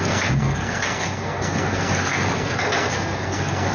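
VFFS powder packaging machine with screw conveyor and auger filler running: a steady low motor hum under a regular mechanical beat of sharp strokes, a little more than once a second, with one heavier thump about half a second in.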